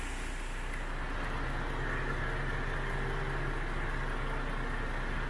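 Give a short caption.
MAN TGX 26.440 tractor unit's 440 bhp common-rail diesel engine idling steadily.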